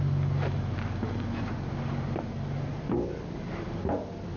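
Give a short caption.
A steady low machine hum runs throughout, under about half a dozen scattered knocks and footfalls on steel as someone climbs up onto a rusted blast drill's deck.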